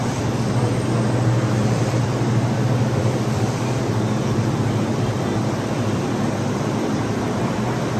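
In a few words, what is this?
machinery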